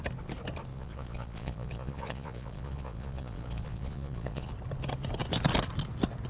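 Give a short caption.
A large Cane Corso dog panting, with footsteps and the scattered clicks of claws on pavement, over a steady low rumble.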